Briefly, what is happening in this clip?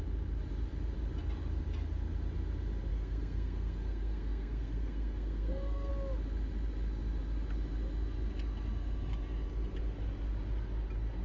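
Heavy diesel engines of an asphalt paver and dump truck running steadily.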